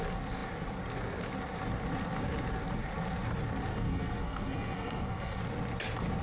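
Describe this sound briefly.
Wind and road noise on a GoPro's microphone while riding a bicycle, a steady low rumble.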